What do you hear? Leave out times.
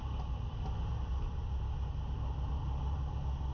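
Jet boat running at speed on a river, its engine and water jet making a steady loud rush with spray and water noise.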